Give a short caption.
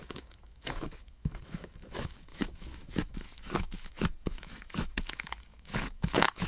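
Thick slime pulled from its plastic tub and squeezed by hand.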